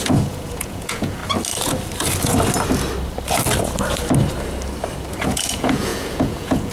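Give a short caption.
Ratchet wrench clicking in short, irregular runs as it swings back and forth, turning a large 32 mm socket to unscrew the oil filter housing cap.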